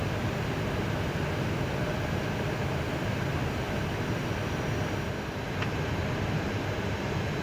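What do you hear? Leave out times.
Steady cockpit noise of an Airbus A319 taxiing at low speed: jet engines at taxi idle and air-conditioning airflow heard from inside the flight deck, even and unbroken.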